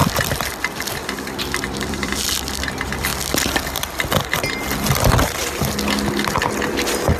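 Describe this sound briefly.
Camera handling noise: gloved hands fumbling with the camera right at its microphone, making irregular knocks and rubs.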